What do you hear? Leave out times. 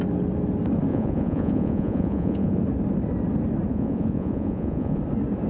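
Airliner cabin noise inside an Airbus A320-200 on the landing approach: the jet engines and rushing airflow make a steady, even low hum.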